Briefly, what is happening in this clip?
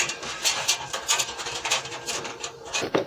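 Steel pipe and square-tube pieces clinking and knocking as they are handled and fitted together, in scattered clusters of short taps.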